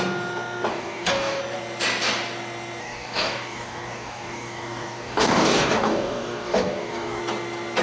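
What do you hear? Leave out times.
Rice cake popping machine with an 85 mm round mold running through a cycle: a steady motor hum with metallic clicks and clacks from the mold and ejector arm.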